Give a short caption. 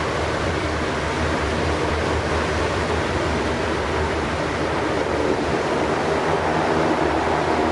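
A large six-wheel military cargo truck's diesel engine running with a low rumble.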